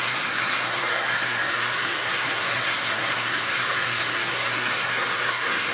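Grizzly G4003 12 x 36 gear head lathe running with its three-jaw chuck spinning at its top speed of 1,400 RPM: a steady, loud machine whir over a constant hum.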